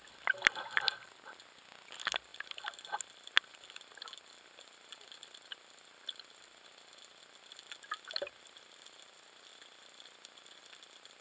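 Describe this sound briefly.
Underwater sound heard through a camera housing: scattered crackling clicks throughout.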